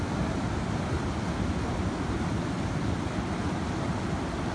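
Fast mountain river rushing over rocks: a steady, even roar of white water.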